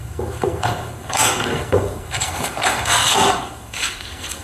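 Sanding belt being worked off a Bosch PBS75AE belt sander by hand: a series of short rubbing and scraping sounds, loudest a little after one second and again at about three and a half seconds.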